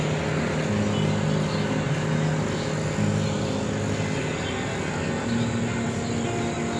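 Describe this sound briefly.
Road traffic at night: a steady hum of vehicle engines and tyre noise, with low engine drones swelling and fading as cars pass.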